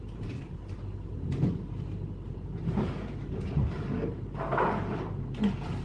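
Kitchen handling sounds: a few soft knocks and rustles, the loudest about four and a half seconds in, over a low steady hum.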